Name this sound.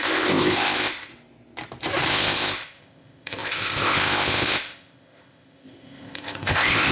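clothing rustle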